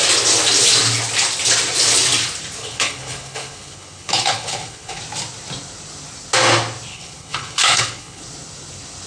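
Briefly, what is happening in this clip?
Kitchen tap water running into a sink as things are rinsed. Later come several sharp clatters of dishes knocking against the sink.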